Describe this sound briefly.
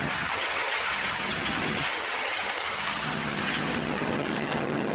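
Strong wind buffeting the microphone as a low rumble and hiss.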